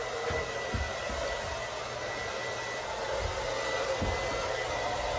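Handheld hair dryer blowing steadily, a constant airy hiss with a thin high whine, with a few dull low thumps here and there.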